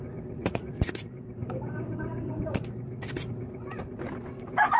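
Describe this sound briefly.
Spring-loaded desoldering pump (solder sucker) snapping several times as its plunger is fired, clearing solder from an IC's pins. Three short bird calls are the loudest sounds.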